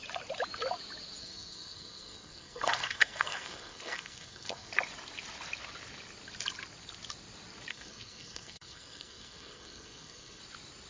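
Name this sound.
water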